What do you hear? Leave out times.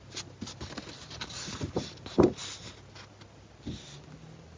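Sheets of thick patterned scrapbook cardstock handled close to the microphone: crisp rustling, sliding and flexing. There are a few sharp snaps of the card.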